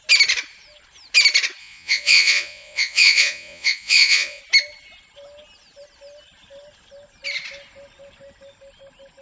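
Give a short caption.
Francolin calling outdoors: a quick run of about six loud calls.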